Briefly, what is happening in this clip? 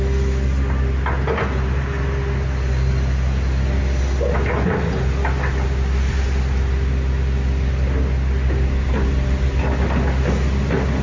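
Volvo EC220DL crawler excavator working: its diesel engine and hydraulics run steadily while the boom moves and the upper structure swings.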